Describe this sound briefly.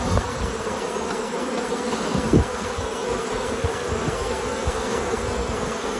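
Honeybees buzzing steadily around an open hive box. A couple of short knocks from a metal hive tool working the frames.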